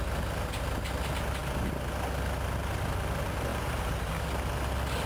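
A boat's diesel engine idling steadily with a low, even rumble, powering the deck crane as it lifts a tractor, with a few faint clinks over it.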